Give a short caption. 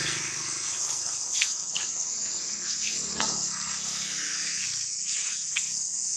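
Steady, high-pitched drone of a chorus of insects, with scattered crackles of dry leaves and a few low rumbles.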